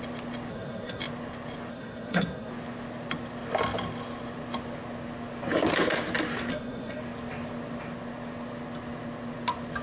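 Small clicks and ticks of fly-tying tools handled at the vise, a whip finisher and scissors, as the thread is finished off. A quick cluster of sharper clicks comes a little past halfway, the loudest moment, with single clicks about two and a half seconds in and near the end, over a steady low hum.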